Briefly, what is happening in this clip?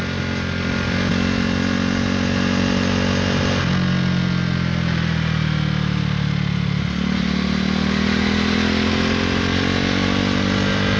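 KTM Duke 390's single-cylinder engine through an Akrapovic Racing Line exhaust, heard from the rider's seat while riding.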